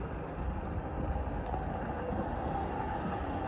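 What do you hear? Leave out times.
Hi-rail pickup truck rolling along the rails on its rail gear, a steady rumble with a hum that grows louder as it approaches.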